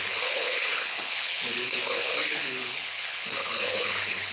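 Potatoes, chicken and brown pulses sizzling in oil in a metal pan while being stirred, with a few sharp clinks of the metal spoon against the pan.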